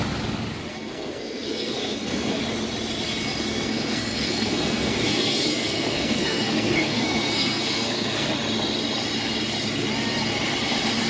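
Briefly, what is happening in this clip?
Military helicopter turbines and rotors running: a steady whine and rotor noise from a helicopter in flight.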